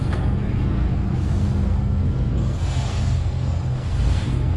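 A car ferry's engine running with a steady low drone, with wind rushing over the microphone in gusts about three and four seconds in.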